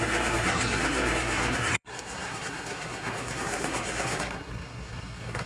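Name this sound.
ferry engine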